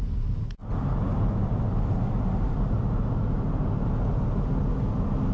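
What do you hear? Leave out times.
Steady low rumble of a car's engine and tyres heard from inside the cabin while driving.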